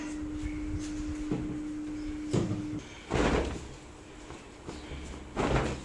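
A bedsheet being shaken and flapped out, giving several sharp swishing flaps, the loudest about three and a half seconds in, over a steady low hum.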